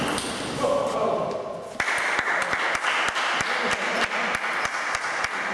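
Table tennis ball clicking off bats and table in a doubles rally, with voices. From about one and a half seconds in, a run of evenly spaced ball taps follows, about three a second.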